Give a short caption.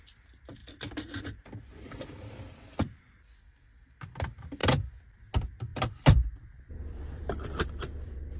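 Car door and cabin handling in a Volvo V90 Cross Country.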